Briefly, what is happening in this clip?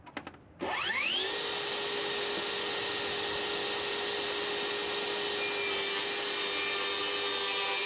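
Cordless DeWalt 60V table saw motor winding down.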